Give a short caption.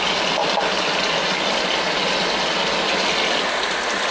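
Kitchen faucet running into a sink: a steady stream of tap water splashing, with a raw chicken breast rinsed under it by hand.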